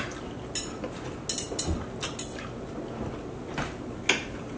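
Knife and fork clicking and scraping on a plate as a steak is cut, in short, unevenly spaced clicks a few times a second.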